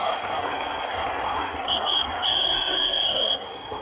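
Referee's whistle blown three times, two short toots and then a long blast, signalling full time. A background murmur of voices from the field runs under it.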